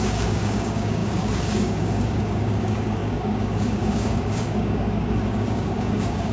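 A steady low hum, with a few short rustles of packaging being handled.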